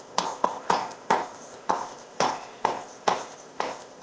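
Chalk tapping and scraping on a chalkboard in short, sharp strokes, about two a second, as a row of small arrows is drawn along a line.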